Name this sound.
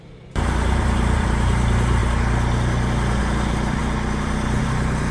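tractor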